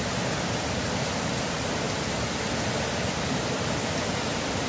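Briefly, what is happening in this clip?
Whitewater creek rushing over rocks in a steady, even wash of water noise.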